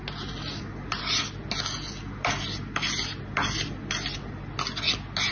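Metal spoon scraping milk powder out of a cup into a blender jar, in short repeated strokes about two a second.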